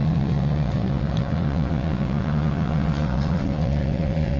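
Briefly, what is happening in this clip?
Diesel end-cab switcher locomotive running as it slowly leads a string of freight cars past, its engine a steady low hum, with clicks and clanks from the wheels and cars and a thin drawn-out squeal through much of the pass.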